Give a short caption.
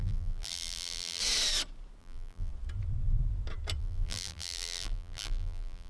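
Cordless drill/driver run in short bursts at an antenna mount bracket on a wooden post.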